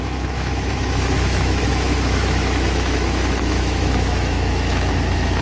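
Small vehicle engine running steadily as it climbs a steep wet road, with a steady hiss of wind and wet tyres over the engine hum.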